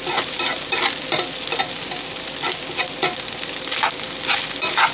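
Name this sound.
stir-frying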